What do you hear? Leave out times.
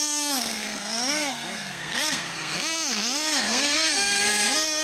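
Small engines of two radio-controlled model cars running hard, a high-pitched buzz that keeps rising and falling as the throttle opens and closes.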